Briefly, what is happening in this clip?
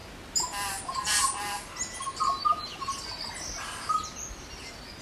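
Birds chirping and calling.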